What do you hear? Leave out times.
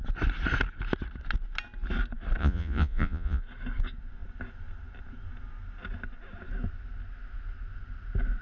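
Wind buffeting a GoPro's microphone in paraglider flight: a steady low rumble.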